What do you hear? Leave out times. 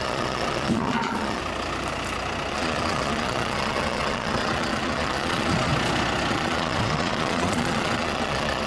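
A John Deere tractor's engine running steadily under load as its front loader and forks push and lift a fallen tree trunk.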